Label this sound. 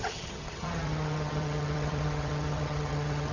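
hum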